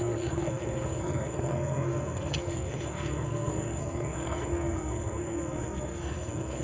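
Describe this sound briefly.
Insects trilling: one steady, unbroken high-pitched note, with a few sharp clicks scattered through it.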